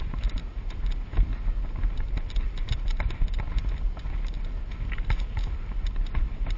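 Mountain bike rolling up a pebbly dirt trail: a steady low rumble with many scattered clicks and ticks from the tyres and rattling bike.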